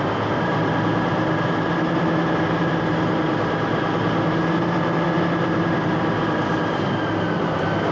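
Vehicle engine running steadily as it drives slowly, an even hum with a faint higher whine held over it.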